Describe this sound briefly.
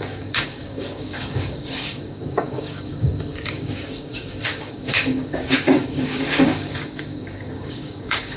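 Sharp little snaps with soft rustling between, from fingers plucking the stamens out of squash blossoms and handling the petals.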